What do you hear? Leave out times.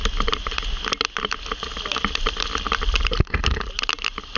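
Raindrops tapping irregularly on a handheld GoPro camera in heavy rain: quick scattered clicks over a low rumble of wind and handling on the microphone.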